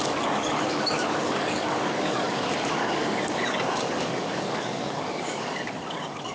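Indistinct chatter of many people overlapping, with no single voice standing out, and a brief sharp sound about a second in. The sound fades out toward the end.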